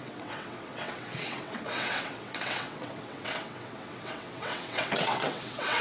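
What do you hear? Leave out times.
A run of short rustling, rubbing noises close to the microphone, from handling and movement near the camera.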